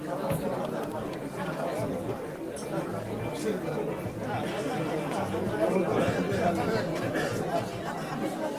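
Many people talking at once in a large room: a steady hubbub of overlapping conversation and laughter-free chatter with no single voice standing out.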